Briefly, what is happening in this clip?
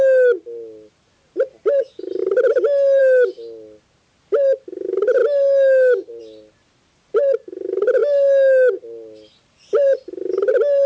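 Puter (domestic Barbary or ringneck dove) cooing over and over, loud.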